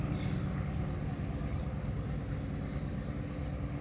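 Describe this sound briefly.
Alstom AHK diesel-electric locomotive running steadily as it pulls away, its low engine drone slowly fading.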